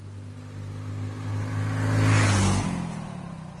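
A motor vehicle driving past close by on the road: its engine hum and tyre noise build to a peak a little over two seconds in, then the pitch drops as it passes and the sound fades away.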